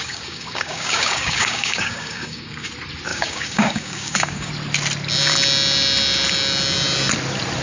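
Electric buzz of a homemade battery-powered electrofishing shocker, setting in about four seconds in and getting louder toward the end, with water splashing as the probe is swept through the canal.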